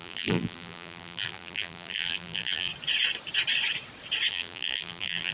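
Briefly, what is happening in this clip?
Pencil writing on paper: faint, quick scratching strokes as a word is written out.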